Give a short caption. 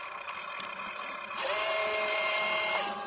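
Small electric motors of a toy RC excavator whining as the arm lifts and the upper body swings, in separate runs of steady pitch.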